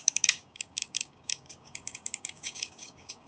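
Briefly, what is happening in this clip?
Endorfy LIV Plus Wireless gaming mouse buttons on Kailh GM 8.0 switches clicking. There are quick runs of crisp clicks.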